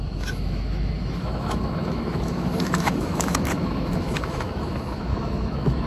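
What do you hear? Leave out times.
1/14 scale Tamiya RC semi truck driving slowly over rough ground.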